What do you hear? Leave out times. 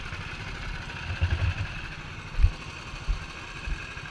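Go-kart engine heard from on board.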